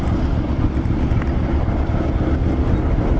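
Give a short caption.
Diesel locomotive ploughing through deep snow at close range: a steady rumble of the engine and the blasting snow, with wind buffeting the microphone.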